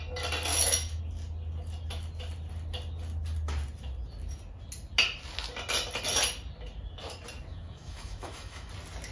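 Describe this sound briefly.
Steel cylinder head bolts and their washers clinking together in short bouts as they are handled in a gloved hand and set into the cylinder head.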